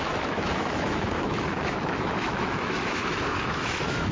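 Steady rush of wind on the microphone mixed with the hiss of a sledding pad sliding fast down an ice slide.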